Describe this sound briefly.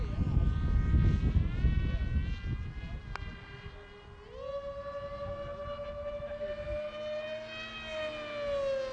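Electric motor and 7x5 propeller of a foam RC jet (2806.5-size 1800 kV motor on 4S) whining in flight, the pitch rising and falling with throttle and with each pass.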